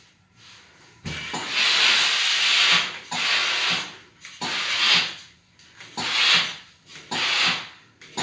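Steam iron hissing in repeated bursts of about a second each, starting about a second in, as steam is shot onto a cotton t-shirt.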